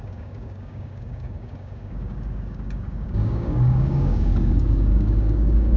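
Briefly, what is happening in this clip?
Car engine and road noise heard from inside the cabin: a quiet low hum while stopped.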